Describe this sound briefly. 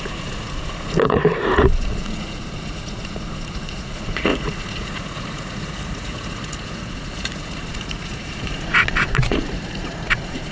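Muffled underwater ambience heard through a camera's waterproof housing.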